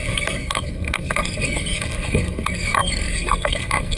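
Irregular sharp clicks and knocks, roughly two a second, over a faint hiss, from a fishing kayak and a spinning reel being cranked against a hooked fish.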